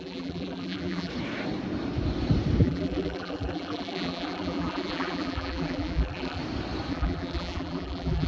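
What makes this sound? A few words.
aircraft engine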